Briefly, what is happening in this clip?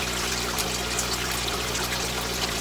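Water trickling and splashing steadily in a small aquaponics system, over a steady low machine hum.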